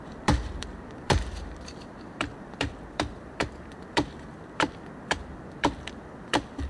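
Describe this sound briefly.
Hatchet chopping into a dead pine log.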